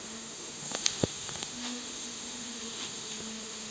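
Steady hiss of steam in a steel idli steamer as wet banana-leaf parcels are turned over, with a few light clicks and one sharp tap about a second in.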